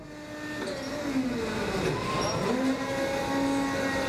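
Forklift engine running, its pitch dipping and rising again as the revs change.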